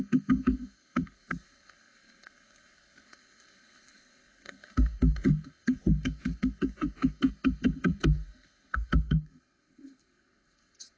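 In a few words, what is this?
knocking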